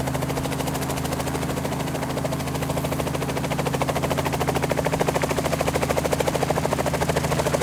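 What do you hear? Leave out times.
Small helicopter running on the ground, its rotor spooling up: the engine pitch steps up a little and the rapid, even chop of the rotor blades grows steadily louder.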